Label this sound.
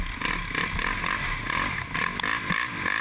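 ATV engine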